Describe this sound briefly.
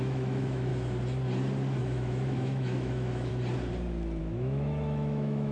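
Wheel loader's diesel engine working, its engine speed shifting several times as it drives with a load of manure.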